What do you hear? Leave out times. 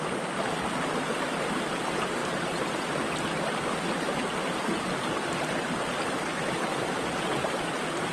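Shallow rocky stream flowing among boulders: a steady, even wash of water.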